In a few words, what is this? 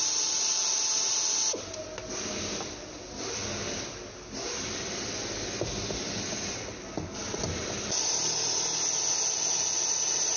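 power tool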